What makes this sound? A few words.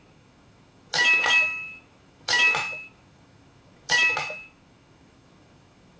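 novelty lamp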